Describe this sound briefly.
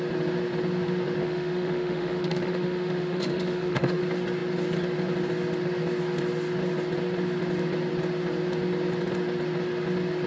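Steady low electrical hum of an appliance running.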